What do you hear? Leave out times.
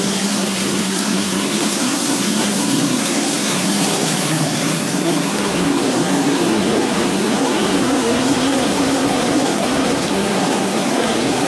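Airboat engine and air propeller running loud and steady.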